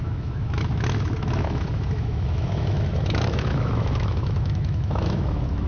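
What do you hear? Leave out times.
Motor vehicle engine running low and steady, with people's voices and occasional knocks over it.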